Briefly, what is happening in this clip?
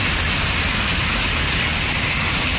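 Fountain's many vertical water jets spraying up and splashing back into square stone basins: a steady rushing splash that does not change.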